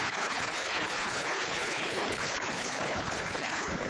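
Hall full of schoolchildren and teachers applauding, a dense steady clapping that welcomes a speaker to the microphone.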